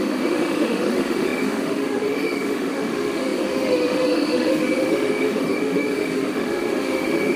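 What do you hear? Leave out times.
Kirby G5 upright vacuum running with its carpet shampoo system attached: a steady, loud motor drone with a thin high whine. The drone wavers slightly in level as it works the rug. With the shampoo tank hooked where the bag normally goes, the motor acts as a blower that foams the shampoo into the carpet while the brush agitates it.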